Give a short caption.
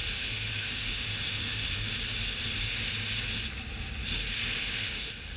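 Riding on a BMW R1200: loud, steady wind rush over the bike-mounted camera's microphone with the boxer-twin engine and road noise underneath.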